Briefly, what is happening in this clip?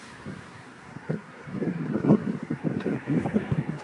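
Mallard ducks quacking.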